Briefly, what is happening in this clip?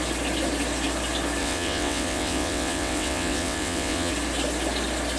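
Aquarium filtration running: a steady rush of moving, bubbling water over a low, constant hum.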